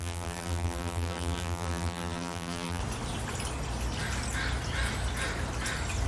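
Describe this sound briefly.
Northwestern crow feeding at a ceramic bowl on a wooden bench.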